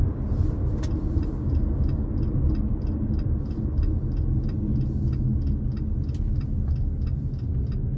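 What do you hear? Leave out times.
Steady low road and engine rumble inside the cabin of a 2022 Jeep Compass Latitude while driving.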